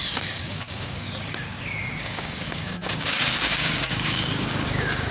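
Macaques running and scuffling over dry leaf litter. There is a loud rustling burst about three seconds in, a few sharp clicks, and several short high calls that fall in pitch.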